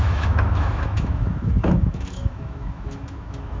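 A low rumble that dies away after about two seconds, with a few sharp knocks and clicks scattered through it.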